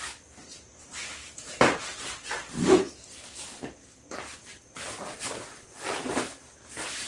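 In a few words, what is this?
camping chair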